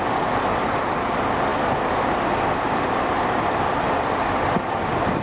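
Diesel engines of a four-car KiHa 47 railcar train idling at a standstill, a steady even rumble-and-hiss with no change in pitch.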